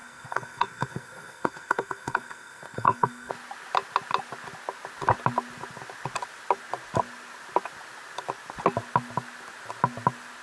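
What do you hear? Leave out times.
Footsteps on the rocks and gravel of a streambed.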